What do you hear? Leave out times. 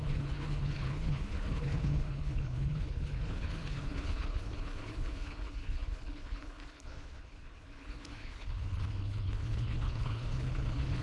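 Mountain bike rolling fast down dry dirt singletrack, heard from a chest-mounted action camera: a steady low rumble of wind buffeting and tyres on dirt, with scattered clicks and rattles from the bike.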